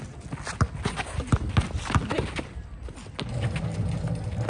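Basketball bouncing on an outdoor court: several sharp, irregular bounces during a pickup game.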